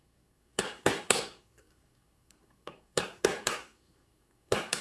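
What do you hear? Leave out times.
Sharp metal tapping in short bursts of two to six quick strikes, with pauses between: locking pliers used as a hammer on a screwdriver to knock out the rivets that held the keyboard in a 2015 MacBook Pro's aluminium top case.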